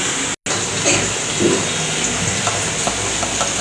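Ginger-garlic masala frying softly in oil in a pan, stirred with a metal slotted spoon that gives a few light scrapes and clicks against the pan. The sound cuts out completely for a moment under a second in.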